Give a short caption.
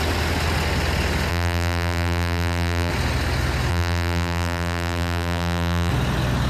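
Scania R500 truck's V8 diesel engine idling steadily.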